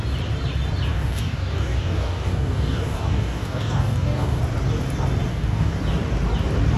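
Birds chirping in a run of short, high, falling chirps, over a steady low rumble.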